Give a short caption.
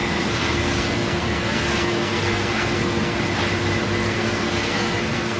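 Steady mechanical hum and rushing noise of a commercial kitchen.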